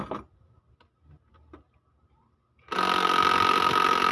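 Cordless impact wrench running for about two seconds, starting about two and a half seconds in, as it undoes a cylinder head bolt on a Toyota 2KD diesel engine. A short knock of the socket and tool comes shortly after the start.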